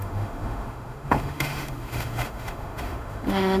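A glass bottle set down on a wooden shelf: one light knock about a second in, followed by a few fainter ticks, over a low steady hum.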